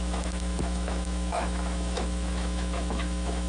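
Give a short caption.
Steady electrical mains hum, with scattered faint clicks and knocks of metal clamps being handled and screwed tight against a wooden drawer.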